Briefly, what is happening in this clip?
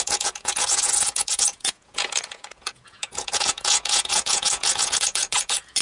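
Rapid hand strokes of abrasive scraping on wooden handle stock come in several bursts. One sharp click follows.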